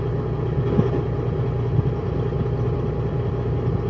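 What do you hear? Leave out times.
Straight-piped Freightliner Coronado semi truck's diesel engine idling steadily, heard from inside the cab as a low, even rumble.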